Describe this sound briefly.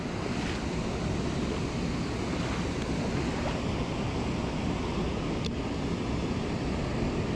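Steady rushing of a shallow river flowing over rocks and a small weir.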